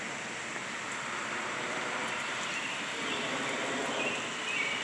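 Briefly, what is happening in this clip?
Steady outdoor background noise, with short high chirps now and then.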